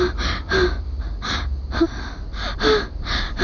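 A woman gasping for breath in panic: a quick run of short, ragged gasps, several with a brief voiced catch in the throat.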